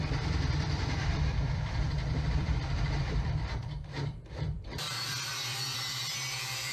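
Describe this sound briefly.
Corded electric drill boring a bolt hole through a steel flange clamped in a vise.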